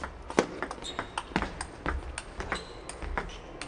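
Table tennis rally: the ball clicking sharply off the paddles and the table in quick alternation, about four to five clicks a second.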